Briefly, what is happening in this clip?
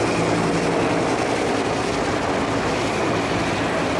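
Military helicopters' turbine engines and main rotors running loud and steady, an AH-1S Cobra and a UH-1J Huey flying low passes with a helicopter turning its rotor close by, a thin steady whine over the rotor noise.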